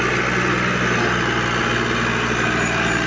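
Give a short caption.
Fiat 480 tractor's diesel engine running steadily under load, pulling a heavily loaded sugarcane trolley.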